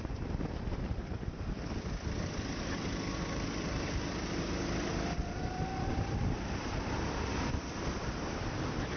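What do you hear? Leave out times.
Racing kart engine heard from on board at speed: its pitch climbs several times as it accelerates out of corners and drops back as it slows into them, over heavy wind noise on the microphone.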